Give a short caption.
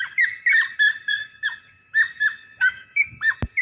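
Podenco hound giving tongue on a hare.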